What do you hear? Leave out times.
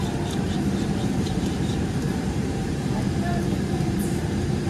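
Airliner cabin noise while taxiing after landing: a steady low rumble of the engines and airflow.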